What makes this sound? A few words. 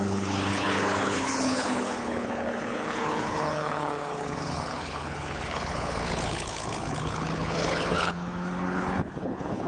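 race car engine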